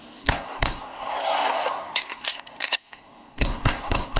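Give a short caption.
Pistol shots, each a sharp crack, fired singly and in short quick strings.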